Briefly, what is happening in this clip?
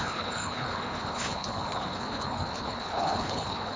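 Outdoor backyard ambience dominated by a steady, high-pitched insect drone, over a low background rumble. Brief high bird chirps come at scattered moments.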